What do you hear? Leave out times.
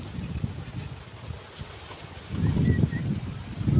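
Wind buffeting the microphone in low rumbling gusts.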